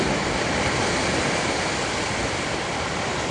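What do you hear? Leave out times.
Small waves breaking on a sandy beach and washing up over the sand.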